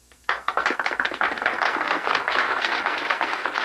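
A small audience applauding, starting about half a second in and going on steadily.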